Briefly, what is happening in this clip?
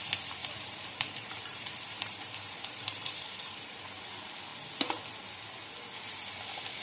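Batter-coated green chillies deep-frying in hot oil.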